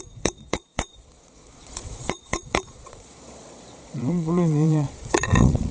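Hatchet used as a hammer, tapping metal on metal to straighten a bent nail: quick ringing taps about three a second, a pause after about a second and a half, then four more taps. A man's voice hums briefly near the end.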